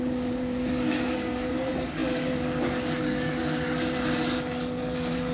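Train horn sounding one long steady blast, broken briefly about one and a half seconds in, over the clatter of passenger coaches rolling past on the rails.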